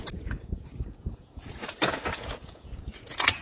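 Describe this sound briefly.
A floor jack and its long metal handle being handled and packed into a car trunk: a run of sharp knocks and clatter at irregular intervals.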